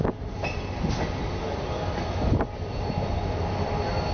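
Passenger train running slowly through a station, heard from a carriage window: a steady rumble of wheels on rail with a few sharp knocks over the track. A faint high wheel squeal comes in during the last couple of seconds.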